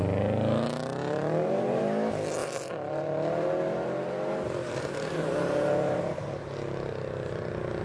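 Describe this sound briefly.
Modified cars' engines driving off one after another.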